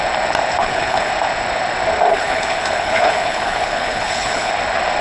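Light clicks and taps as ingredients are handled and dropped into a blender jar whose motor is not running, over a steady hiss. The sharpest click comes about half a second in, followed by a few softer ticks.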